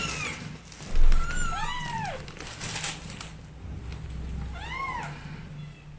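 Newborn kittens mewing in short, high-pitched cries that rise and fall: one at the start, a few overlapping about one and a half to two seconds in, and another about five seconds in. A low thump about a second in is the loudest sound.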